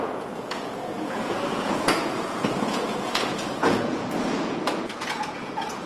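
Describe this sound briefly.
Ambient noise of a bulldozer assembly plant floor: a steady hiss and hum, broken by many sharp metallic knocks and clanks at irregular intervals.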